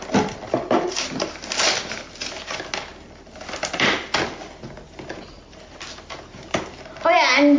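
Cardboard collector box being opened by hand: scattered rustles and sharp clicks as the top flap and its seal are pulled at, the loudest about three and a half seconds in. A child's voice starts near the end.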